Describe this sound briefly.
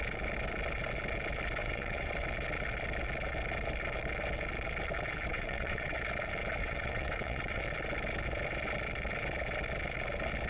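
A yacht's inboard engine and 16-inch two-bladed folding propeller running, heard underwater as a steady mechanical hum with many tones.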